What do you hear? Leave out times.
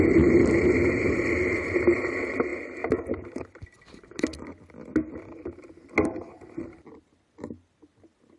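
Wind rushing over the camera's microphone during a fast downhill bicycle descent.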